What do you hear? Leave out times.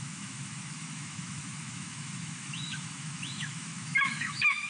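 Golden eagle calling at the nest.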